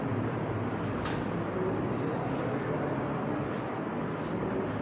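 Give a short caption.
Crickets trilling steadily, one continuous high-pitched note, over a steady background hiss.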